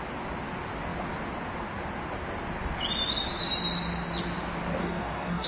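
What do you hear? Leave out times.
Steady outdoor road traffic and wind noise.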